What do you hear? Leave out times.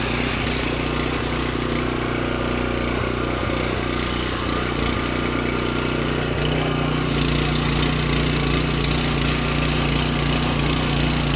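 Small gas engine of a rear-tine garden tiller running steadily as it tills a layer of soil amendment into the ground.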